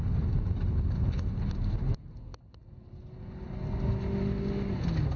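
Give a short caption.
A Hyundai car driving on a dirt forest track, heard from inside the cabin as a steady low rumble of engine and tyres.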